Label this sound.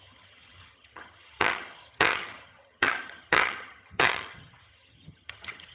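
impact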